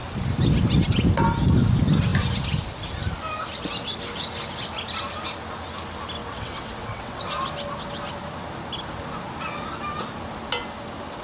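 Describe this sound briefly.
Outdoor ambience with many small bird or insect chirps and two spells of low rumbling.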